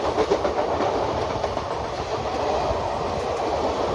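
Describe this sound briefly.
WDP4D diesel locomotive sounding its horn as it runs through.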